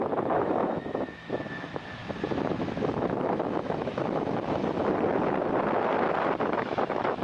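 Boeing 767-200 airliner touching down on a wet runway and rolling out: a steady rush of jet engine noise mixed with spray from the wheels. A faint falling whine comes in about half a second in, and the rush swells in the second half.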